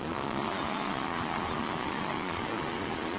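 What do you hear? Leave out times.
Sport motorcycle engine running under way, heard from a camera on the bike, with steady wind rush over the microphone.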